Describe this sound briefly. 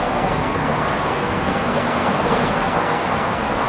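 Steady city traffic noise from cars and vans on an elevated expressway: an even, continuous hum with no single vehicle standing out.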